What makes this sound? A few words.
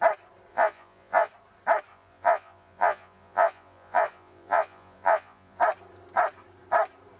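dog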